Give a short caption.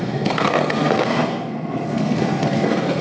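Fireworks display.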